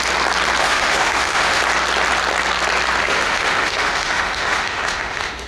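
Congregation applauding, a dense patter of clapping that fades away near the end.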